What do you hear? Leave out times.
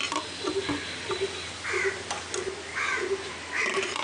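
Water boiling in a metal kadai, with a wire spider skimmer clinking and scraping against the pan while boiled green mangoes are lifted out.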